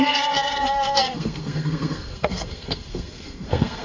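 A sheep bleating once, a held call about a second long, followed by a few faint knocks.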